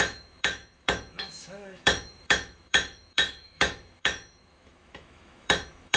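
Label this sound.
hammer and anvil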